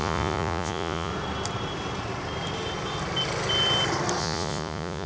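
Steady street traffic noise with a low hum, with faint, high-pitched beeping tones around the middle.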